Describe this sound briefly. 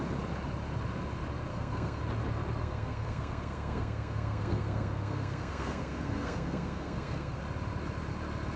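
Motorcycle engine running while riding along, a steady low hum whose note shifts now and then with the throttle, over a continuous rush of road noise.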